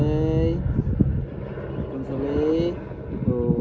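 A steady engine hum that stops about one and a half seconds in, under a voice speaking in short, high, rising phrases.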